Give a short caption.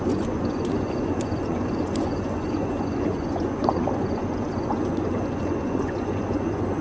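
Night-time ambience of steadily running, gurgling water, with insects chirping in a regular high pulse and scattered sharp clicks like water drips.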